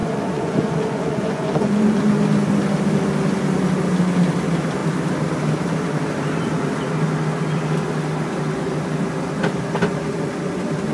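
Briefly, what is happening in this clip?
1928 Graham Brothers truck's engine running as it drives, over road and wind noise.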